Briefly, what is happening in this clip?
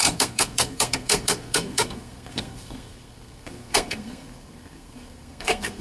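Detent clicks of a Tektronix 465 oscilloscope's front-panel rotary switch, its TIME/DIV knob turned step by step: a few single clicks.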